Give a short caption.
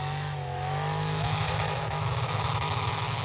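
Truck engine running hard under heavy load while pulling a tractor-pull sled, held at high revs.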